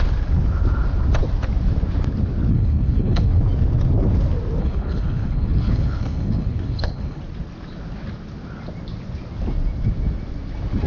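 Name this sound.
wind noise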